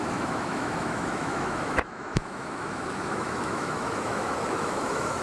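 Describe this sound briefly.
Muddy floodwater rushing steadily across a road, an even wash of water noise.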